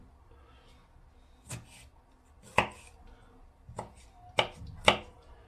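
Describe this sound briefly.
Kitchen knife chopping garlic on a wooden cutting board.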